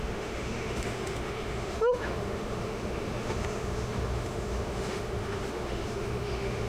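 Honeybees buzzing in a steady hum around an open hive, with a few faint scrapes of a hive tool on the wooden frame top bars. About one and a half seconds in there is one brief, louder pitched sound.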